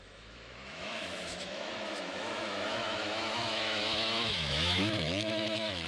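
Motocross bike engine approaching and growing louder, the revs dropping and climbing again twice near the end as the rider works the throttle.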